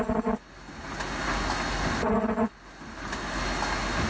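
A multi-layer rug-material welding machine running in a repeating cycle: a hiss swells, then a short buzzing tone sounds and cuts off suddenly. This happens three times, about two seconds apart.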